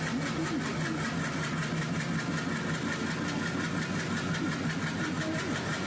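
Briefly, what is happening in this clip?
Diesel locomotive engine running loud and steady with a fast, even pulse, working hard enough to throw heavy black exhaust smoke.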